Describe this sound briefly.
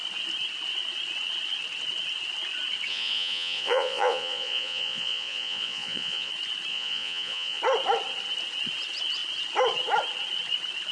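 A chorus of spring peepers: a steady, high-pitched mass of peeping from many frogs.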